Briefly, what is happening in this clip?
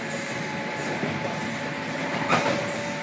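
Inside a JR Kyushu 103-series electric train's motor car under way: steady running noise with the whine of the traction motors and gears, several tones gliding slowly in pitch. Repeated clacks of the wheels over rail joints run through it.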